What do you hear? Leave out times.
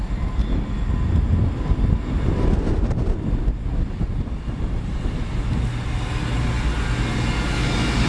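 Voyager diesel-electric multiple unit passing along the platform, its underfloor diesel engines droning steadily with wheel and rail rumble.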